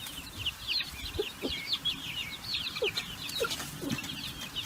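A group of young chicks peeping: many short, high, falling peeps, several a second and overlapping, with a few lower short calls mixed in.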